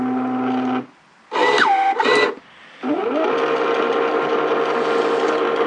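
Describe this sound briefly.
Desktop label printer printing a label.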